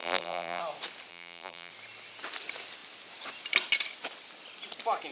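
A few sharp knocks and clicks, with a quick cluster of them about three and a half seconds in, between short bursts of laughter and voices.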